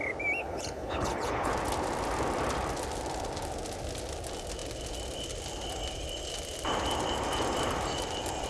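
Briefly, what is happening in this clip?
Outdoor nature ambience.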